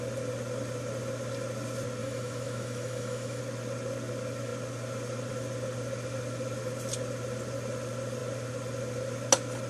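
Steady room hum, with a few short sharp clicks a little over nine seconds in.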